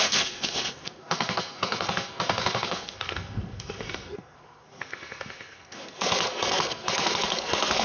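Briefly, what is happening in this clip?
Airsoft guns firing on full auto: several bursts of very rapid clicking shots, with short pauses between them.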